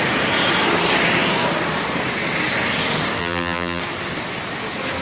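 Road traffic going by: the steady noise of cars and motorbikes passing on a city street.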